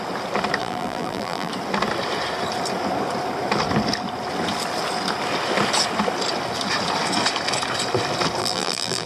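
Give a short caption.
Steady wind and sea noise around a small open boat, with a faint steady hum underneath and scattered short clicks and splashes.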